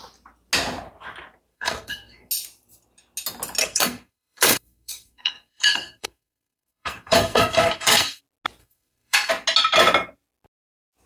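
Plates and cutlery being loaded into a Bosch Serie 4 dishwasher, clinking against each other and the wire racks in a series of separate clinks and clatters, the busiest cluster past the middle.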